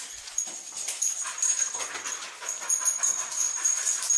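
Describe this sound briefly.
A cadaver-search dog, an English springer spaniel, sniffing and breathing in short irregular puffs as it works, with a couple of low thumps early on. A steady high-pitched whine runs behind it.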